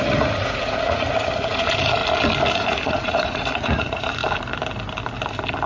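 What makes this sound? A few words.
pouring water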